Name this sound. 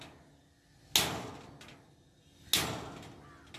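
hammer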